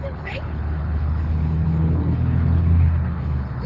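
A steady low mechanical drone, like an engine running, that swells about three seconds in, with faint voices in the background.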